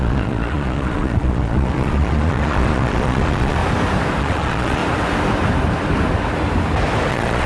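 Small waves breaking and washing among rocks and pebbles on a rocky shore, a steady surf wash, with wind buffeting the microphone.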